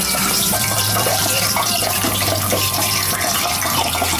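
Breaded pork cutlet deep-frying in hot oil: dense, steady sizzling and crackling of the bubbling oil. A low steady hum comes in about a second in.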